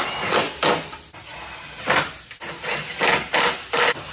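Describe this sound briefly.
Cordless power tool run in short, repeated bursts, driving fasteners on a car's front strut tower.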